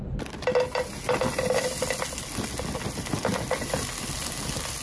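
Seasoned diced potatoes poured into a hot oiled frying pan, sizzling steadily, with scattered light clicks as pieces land in the pan during the first couple of seconds and again briefly later.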